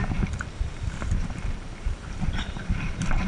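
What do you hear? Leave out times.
Footsteps on rocky ground and through dry brush, with clothing rubbing on a body-worn camera.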